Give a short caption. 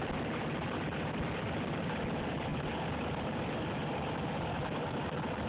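1940 Harley-Davidson ULH's 80-cubic-inch flathead V-twin running steadily under way, loud and unchanging.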